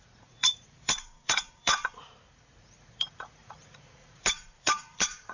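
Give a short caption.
Flat steel bar clinking against the steel bearing cover of a Hino truck gearbox as a new oil seal is worked into its bore. There are eight sharp metallic clinks in two groups of four.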